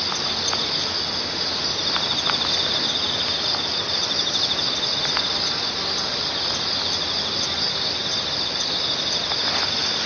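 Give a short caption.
A steady, high-pitched chorus of insects trilling without a break, with a few faint short clicks.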